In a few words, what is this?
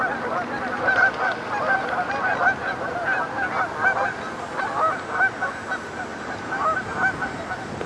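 goose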